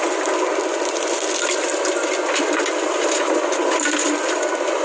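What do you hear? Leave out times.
JCB 3DX backhoe loader's diesel engine running steadily while the backhoe digs and lifts soil, with a few sharp knocks and scrapes from the bucket and soil.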